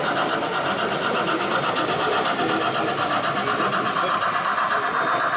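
Model steam locomotive and its train running along the layout track, with a steady, fast, even rhythmic pulsing.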